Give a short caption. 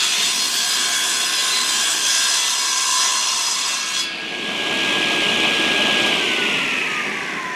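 Table saw switched on with a click, its motor whining up to speed.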